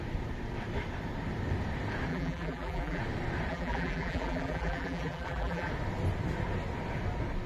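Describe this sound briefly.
Passenger train running steadily along the track: a continuous rumble of wheels on rails with scattered clicks over the rail joints, heard from the open coach doorway.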